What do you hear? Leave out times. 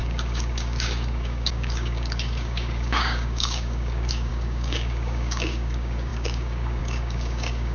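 Close-miked chewing and crunchy biting of fried sabudana tikki (sago-pearl patties), with scattered crackly bites.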